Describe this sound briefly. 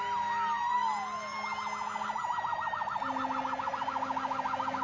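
Several fire engine and emergency vehicle sirens sounding at once.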